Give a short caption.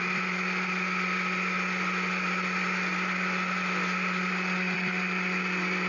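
Chainsaw with a narrow carving bar running at full speed while it cuts into a small log, rounding out the head of an owl carving.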